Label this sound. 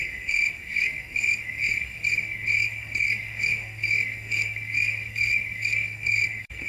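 cricket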